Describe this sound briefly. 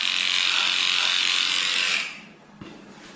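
Battery-powered dog clipper running as it shaves through a cocker spaniel's matted coat.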